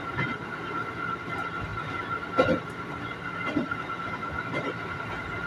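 Ex-JR 205 series electric commuter train running, heard from inside the car: a steady rumble with a constant high hum, and a few wheel knocks over the rails.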